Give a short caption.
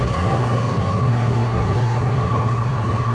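NJ Transit bilevel commuter coaches rolling past at close range.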